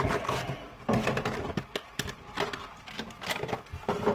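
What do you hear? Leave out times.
Hands unwrapping a trading-card Special Edition box: clear plastic wrap crinkles and the cardboard rustles in a quick, irregular string of crackles.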